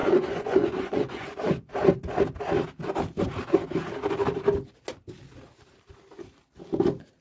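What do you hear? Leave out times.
Cloth rag rubbing back and forth over a gas stove hob and burner, wiping off degreaser foam.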